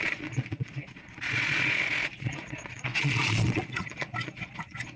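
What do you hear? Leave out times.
A soapy kitchen sponge scrubbing a wool sneaker's upper in irregular rasping strokes, with a few louder bursts.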